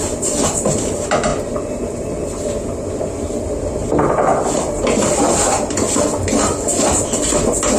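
Wooden spoon scraping a bowl and then stirring bulgur into a pot of toasting vermicelli: repeated clicks and scrapes against the bowl and pot, busier and louder from about four seconds in.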